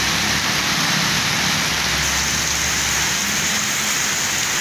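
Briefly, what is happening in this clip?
Very heavy tropical downpour pouring onto a road and its standing water, a loud steady hiss.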